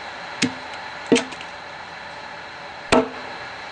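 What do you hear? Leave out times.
Axe chopping into a dead ash log.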